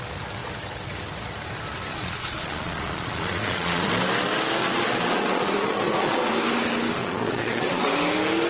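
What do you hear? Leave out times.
Several dirt-track race car engines running low and steady.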